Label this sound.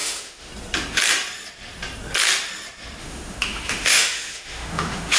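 ratchet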